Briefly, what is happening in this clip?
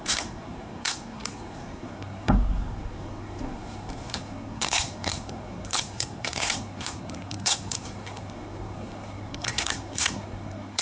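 Shutter releases of a Leica MP and a Voigtländer R3M rangefinder fired in turn.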